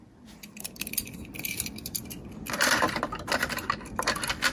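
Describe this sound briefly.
Light clicks, rattles and scrapes of a die-cast Tomica ladder fire engine being handled, its plastic ladder turned and extended.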